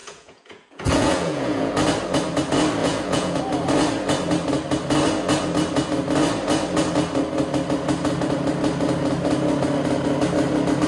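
Suzuki LT500R Quadzilla's 500 cc single-cylinder two-stroke engine kicked and catching about half a second in on its first start after the build, then running loud and steady with rapid, crisp firing.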